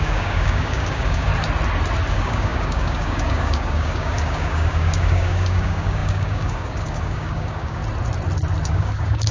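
Meltwater dripping and pattering from large melting icicles along a roof edge, scattered small drip ticks over a steady wet patter, with a steady low rumble underneath.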